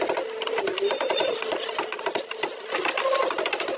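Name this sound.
bees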